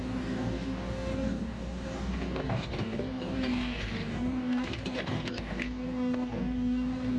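Excavator's diesel engine and hydraulics running steadily under the operator's seat, with a constant hum. From about two and a half to six seconds in, scraping and clattering as the bucket digs through rocky dirt.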